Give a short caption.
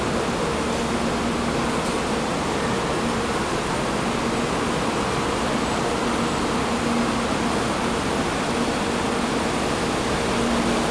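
Taiwan High Speed Rail 700T electric train pulling out of a station and gathering speed alongside the platform: a steady loud rumble with a low hum.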